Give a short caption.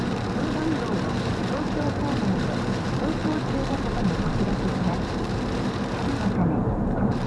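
Steady road and tyre noise heard inside a car cabin cruising on a rain-wet expressway, with muffled talk underneath.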